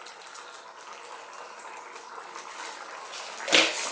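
Potato and cauliflower curry simmering in a pan, a soft, steady bubbling, with a brief louder sound near the end.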